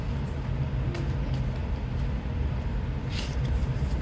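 Electric fan running steadily in a small room, a low rumble, with a brief rustle near the end.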